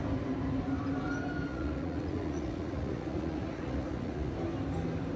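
Prater Liliput miniature railway train running, a steady rumble of wheels on the narrow-gauge rails, with a brief faint squeal about half a second in.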